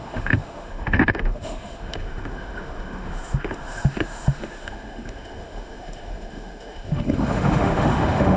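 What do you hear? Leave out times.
A scuba diver breathing through a regulator, heard underwater.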